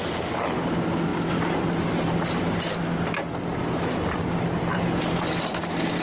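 Sailboat's inboard diesel engine idling steadily in neutral, with scattered clicks and knocks, and a quick run of them about four and a half seconds in.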